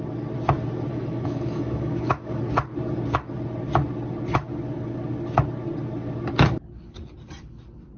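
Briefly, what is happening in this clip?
Chef's knife slicing a bell pepper on a wooden cutting board.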